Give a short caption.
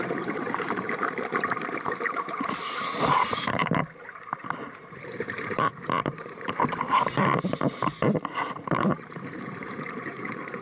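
Scuba regulator breathing underwater.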